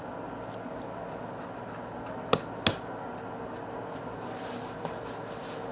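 Slime being stretched and handled, with faint crackles and two sharp clicks about two and two and a half seconds in, over a steady room hum.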